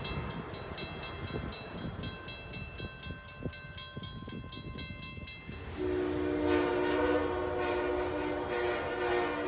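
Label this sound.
passing train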